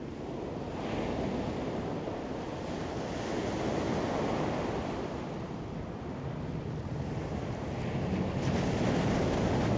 Sound of the waves, Aircraft flying through, The weather is very hot
Zoom H2n MS+XY